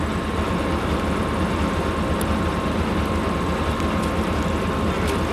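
2M62U diesel locomotive's two-stroke V12 diesel engine idling while the train stands at the platform: a loud, steady, throbbing low rumble with a thin steady whine above it.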